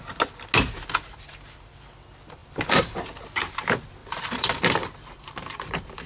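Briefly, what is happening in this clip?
Plastic retaining clips of a 2015 Ram Promaster 1500's door window-frame trim popping loose as the trim is pried off with a plastic trim tool. It sounds as a scatter of sharp clicks and snaps.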